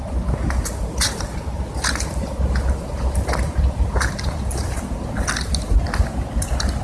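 Footsteps crunching on fallen leaves and grit on a paved path, a short crackle every second or so at an uneven walking pace, over a faint low rumble.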